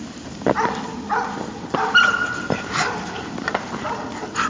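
Dogs barking and yipping, a string of short sharp barks and yelps about a second apart, the loudest a little over two seconds in.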